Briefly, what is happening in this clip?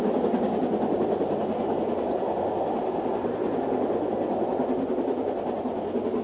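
Steam-hauled train pulling away, hauled by Stanier Princess Coronation Class 4-6-2 No. 46233 'Duchess of Sutherland': a steady rumble of coach wheels on the rails and the working locomotive, fading slowly as the train recedes.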